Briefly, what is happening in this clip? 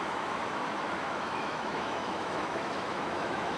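Siemens Avento tram-train rolling past on curved track, swelling as it passes close and fading as it moves off, with several short high wheel squeals while it is near.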